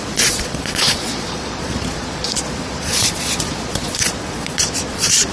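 Hand-held camera handling noise: a few short soft rustles and scrapes, with one sharp click about four seconds in.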